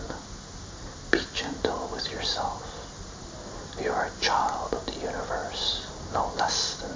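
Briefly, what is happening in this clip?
A man whispering lines of a poem in short phrases, with brief pauses between them.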